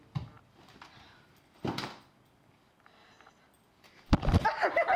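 A few soft knocks and rustles, then a young woman's high voice, bending quickly in pitch, near the end.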